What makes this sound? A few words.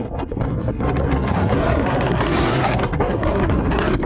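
wind noise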